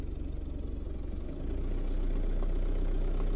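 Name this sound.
vehicle engine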